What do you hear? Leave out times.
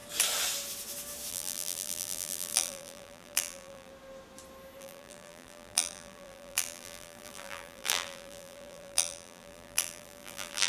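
Hand handling noises: rubbing and rasping, with a string of sharp clicks and taps at irregular intervals over a faint steady hum.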